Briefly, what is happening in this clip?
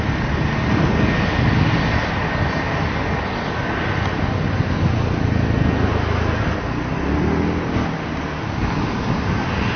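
KAI KT-1 Woongbi trainer's PT6A turboprop engine and propeller running as the aircraft rolls along the runway.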